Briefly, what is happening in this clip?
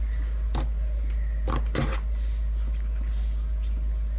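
Cloud cream slime being stretched, folded and poked by hand, giving scattered small clicks and pops.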